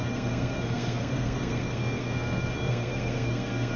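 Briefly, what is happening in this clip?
Steady hum of laboratory equipment.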